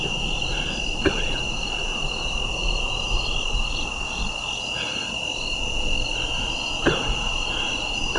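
Evening insect chorus: a steady, unbroken high-pitched trill, with a few faint knocks.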